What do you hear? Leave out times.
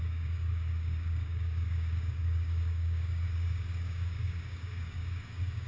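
Car driving steadily along a highway, heard as a steady low rumble of wind, tyre and engine noise picked up by a camera mounted on the outside of the car.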